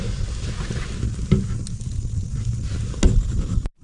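Wood fire burning, a low steady rumble with a few sharp crackling pops, the loudest about three seconds in. The sound drops out for a moment near the end.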